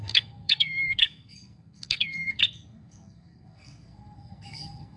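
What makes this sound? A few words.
songbird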